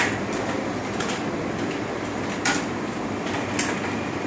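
A few scattered, sharp clicks of computer keyboard keys and mouse buttons, about one a second, over a steady room hum.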